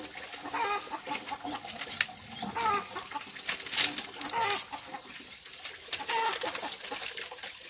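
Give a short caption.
Chickens clucking on and off throughout.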